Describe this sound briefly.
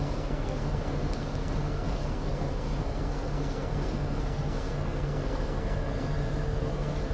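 Inside a city bus under way: its engine and road noise as a steady low hum.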